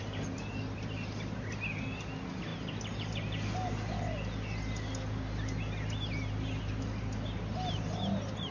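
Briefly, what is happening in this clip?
Wild birds calling, with scattered chirps, quick trills and short rising notes, over a steady low hum.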